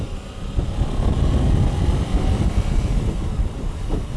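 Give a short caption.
Motorcycle accelerating from a green light, engine pitch rising, under heavy wind rumble on a helmet-mounted microphone.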